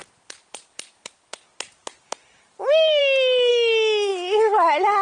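A quick, even run of about nine light clicks, roughly four a second, followed about two and a half seconds in by a long, slowly falling 'ohhh' in a woman's high, coaxing voice that breaks into short syllables near the end.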